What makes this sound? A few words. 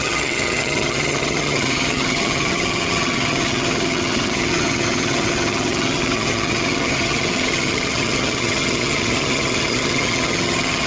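motorcycle engine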